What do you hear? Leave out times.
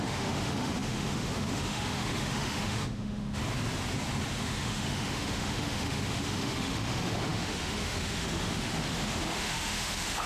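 High-pressure car-wash wand spraying water onto an engine bay to rinse off degreaser: a steady hiss of spray over a low hum.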